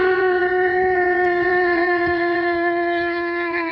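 A person's voice holding one long, steady cry, "ahh", for about four seconds, the pitch sliding down as it dies away at the end.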